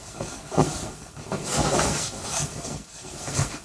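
A dog and a rooster scuffling on a leather couch: a few short knocks, and about halfway through a longer stretch of rustling and scraping against the leather.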